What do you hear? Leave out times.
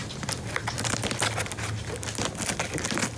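Scissors snipping into a plastic bubble mailer: a run of short, irregular snips and crinkles of the plastic.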